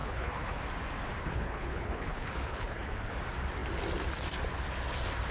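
Wind rumbling steadily on the microphone, with water splashing that starts faintly and grows busy about two-thirds of the way in, as a hooked smallmouth bass thrashes at the surface close to the bank.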